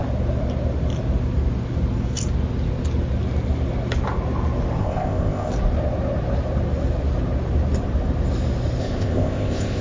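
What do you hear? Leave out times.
A steady low hum runs throughout, with scattered small clicks and knocks.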